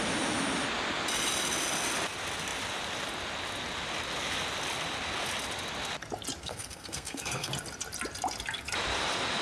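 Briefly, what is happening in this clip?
Steady rush of falling water from a waterfall and stream.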